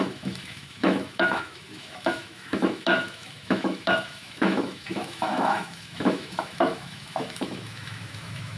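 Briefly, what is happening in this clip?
Wooden spatula stirring and scraping chopped vegetables in hot oil in a non-stick pan, with a light sizzle.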